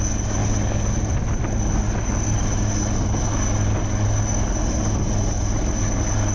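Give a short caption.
Helicopter hovering overhead: steady rotor and engine noise with a steady high whine above it.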